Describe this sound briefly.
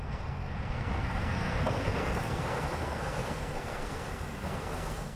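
JR Shikoku 2000 series diesel railcars passing close by.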